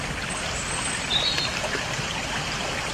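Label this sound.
running water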